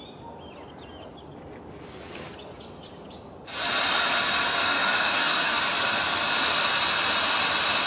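Handheld corded electric air pump switching on about three and a half seconds in and running steadily with a whirring hiss, blowing air into an inflatable air mattress.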